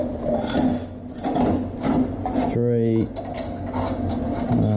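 A steel pick scraping and prying plasma-cut 3 mm steel gussets loose from the cut sheet on the plasma table, a run of short rasping scrapes with clicks and clinks as the steel pieces shift and come free.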